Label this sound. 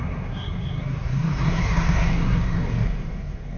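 vehicle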